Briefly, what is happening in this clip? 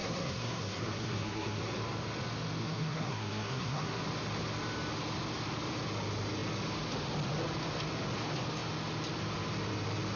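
Tracked hydraulic excavator's diesel engine running steadily, its pitch stepping up and down as the boom lifts and swings the bucket, with a few faint knocks.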